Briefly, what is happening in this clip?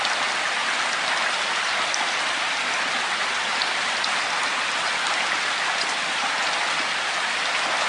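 Steady rain falling in a forest, an even hiss of drops with a few louder single drops standing out.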